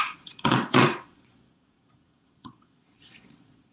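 Plastic stamp ink pad and clear stamp being handled on a craft mat: a cluster of sharp clicks and knocks in the first second, the loudest just under a second in as the case is opened and set down, then only a couple of faint ticks.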